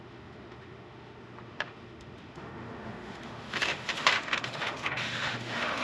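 Paper backing and transfer sheet of a vinyl decal rustling and crinkling as it is peeled back and the decal is rubbed down onto a steel door. It starts faint, with a single click, and about three and a half seconds in becomes a run of louder crackling rustles.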